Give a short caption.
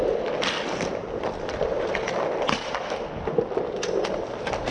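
Inline hockey skate wheels rolling over plastic sport-court tiles, a steady rolling noise, with frequent sharp clacks of sticks and puck.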